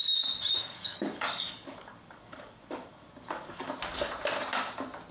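Scattered light clicks and knocks of parts being handled and fitted in a motorcycle's headlight assembly, with a brief high squeak lasting about a second near the start.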